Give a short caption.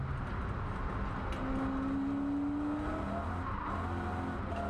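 BMW M3 E92 GT4's V8 engine heard from inside the cabin, its pitch climbing and dropping repeatedly as it revs and shifts while the car slides on cold tyres, with tyre squeal.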